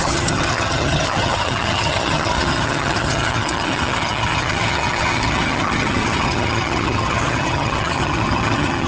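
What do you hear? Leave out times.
Outdoor ambient noise on a handheld recording.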